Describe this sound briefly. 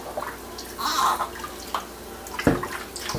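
Water sloshing and splashing in a stainless steel kitchen sink as a newborn baby is washed.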